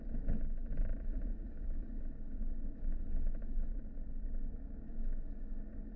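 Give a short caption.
Mitsubishi Delica 2.8 turbodiesel van running steadily on the move, heard from inside the cabin as a low drone mixed with tyre and road noise.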